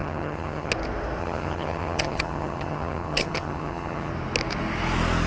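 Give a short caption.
Road and traffic noise heard from a moving bicycle: a steady rumble of passing vehicles and riding noise, broken by frequent sharp clicks and knocks.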